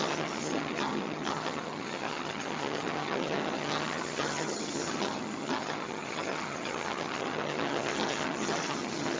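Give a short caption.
InterCity 125 High Speed Train's coaches rolling past at low speed, their wheels clicking steadily over rail joints.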